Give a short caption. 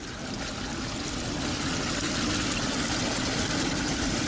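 Floodwater rushing steadily down through a steel storm-drain grate that has just been cleared of plastic debris.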